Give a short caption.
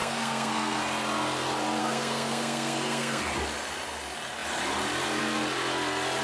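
Corded jigsaw running and cutting through a washer pan's floor around the drain hole.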